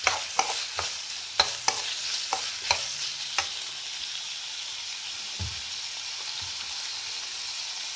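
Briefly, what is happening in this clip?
Chopped onion, green bell pepper and mushrooms sizzling in hot oil in a wok over high heat, with a metal spoon clinking and scraping against the pan as they are stir-fried.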